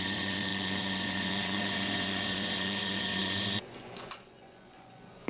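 CNC router spindle running steadily as its bit cuts an MDF speaker adapter ring, then cutting off abruptly about four seconds in. Faint clicks and a short clatter of the cut pieces being handled on the machine bed follow.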